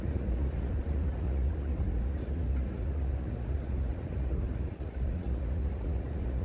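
Steady low rumble of a vehicle in motion, with no distinct events, cut off abruptly near the end.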